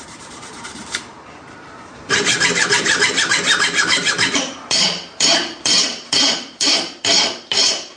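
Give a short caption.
Steel graver cutting letters into a small brass plate held in a vise: a fast, even run of short scraping strokes.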